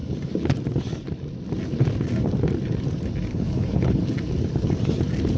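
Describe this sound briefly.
Wind buffeting the microphone over the rumble of mountain-bike tyres on a rough dirt track, with the bike clattering and knocking over bumps.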